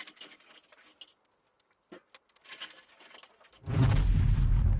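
Burning charcoal in a chimney starter crackling and popping with sharp irregular snaps. About four seconds in, a loud, deep rumbling whoosh sets in and carries on.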